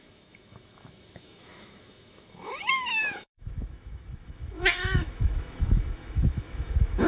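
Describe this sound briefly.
Cats meowing.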